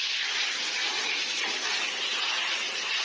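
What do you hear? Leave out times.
Pet grooming blow dryer blowing a steady, loud rush of air at a French bulldog's face.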